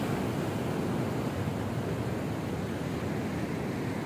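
Rain-swollen canal running fast and turbulent: a steady rush of water. The flow is high from heavy rain.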